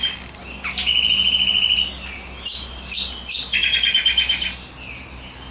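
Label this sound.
songbird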